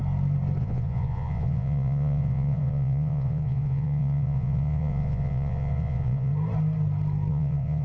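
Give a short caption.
Sport motorcycle engine running under way, picked up by a camera mounted on the bike; the engine note holds steady.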